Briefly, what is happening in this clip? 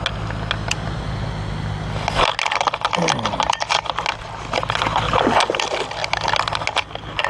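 A steady low hum with scattered sharp clicks from handling a baitcasting rod and reel.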